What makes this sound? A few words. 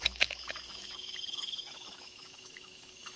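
wild boar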